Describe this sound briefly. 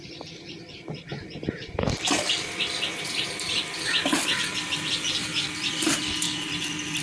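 Metal spoon clinking and scraping against steel cookware in short, irregular taps while a dessert mixture is stirred and spooned out.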